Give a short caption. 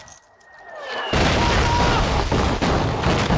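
An incoming artillery shell whistles down in a falling pitch.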